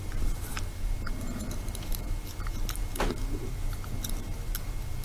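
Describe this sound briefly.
Hook pick and tension wrench working the pin stack of a Battalion padlock during single-pin picking: faint, irregular small metallic clicks and scrapes.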